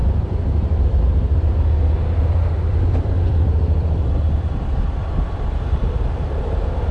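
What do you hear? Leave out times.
Motorcycle engine running at a steady highway cruise, a loud, even low hum under road noise.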